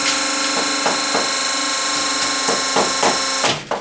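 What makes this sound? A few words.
machine motor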